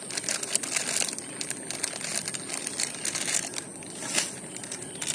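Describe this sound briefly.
A hand squeezing and kneading wet, grainy fishing bait mash in a stainless steel bowl, making a continuous run of short, irregular wet crackles.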